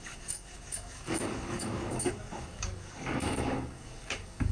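Wooden rolling pin and hands working a stuffed potato paratha on a stone rolling board: two soft rubbing, rolling strokes and a low knock near the end. A steady light ticking, about two ticks a second, runs underneath.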